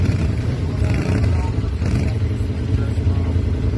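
ATV engine running steadily at a low, even rumble, close to the microphone.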